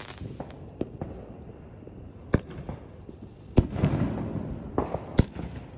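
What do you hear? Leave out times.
Fireworks going off overhead.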